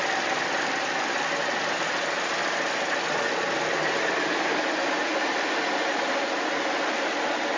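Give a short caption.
An engine running with a fast, even clatter.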